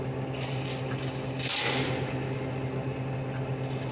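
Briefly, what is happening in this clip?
Freightliner roll-off truck's diesel engine idling steadily.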